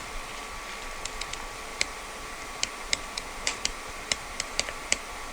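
Stylus tapping on a tablet screen during handwriting: irregular light clicks, two or three a second, over a faint steady hum.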